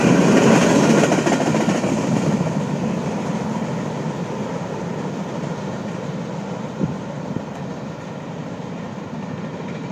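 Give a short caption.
Norfolk Southern freight train's cars rolling past close by: a loud, steady rumble and clatter of wheels on rail.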